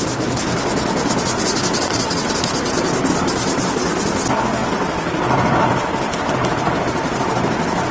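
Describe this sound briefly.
Sandpaper on a block rubbing back and forth along a steel knife blade clamped in a vise: a steady scratchy hiss of hand-sanding.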